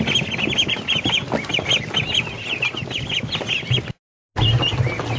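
A crowd of ducklings peeping nonstop, many short high calls overlapping. The sound drops out for a moment about two-thirds through; after that the peeping is sparser over a low steady hum.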